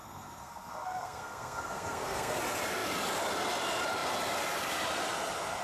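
Regional electric multiple unit passing close at speed: a rush of wheel and rail noise that swells about half a second in and stays loud, with a faint high whine running through it.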